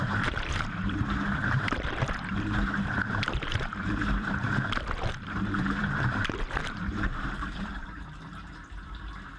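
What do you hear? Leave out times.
Front-loading washing machine running, heard from inside its drum: water sloshing and trickling as the drum turns.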